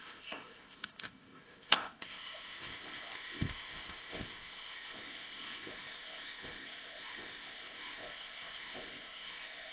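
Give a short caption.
Scattered metallic clicks and knocks of hands and tools working on the diesel fuel filters of a David Brown 990 tractor engine.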